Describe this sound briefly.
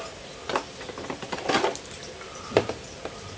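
Long metal tweezers tapping and clicking against a clear plastic jar enclosure.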